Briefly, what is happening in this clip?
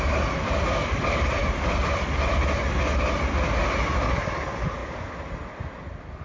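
LNER Azuma (Hitachi Class 800-series) train passing close by.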